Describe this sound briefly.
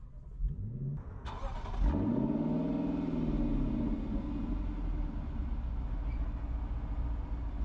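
2024 Lexus LC500's naturally aspirated 5.0-litre V8 revving and accelerating.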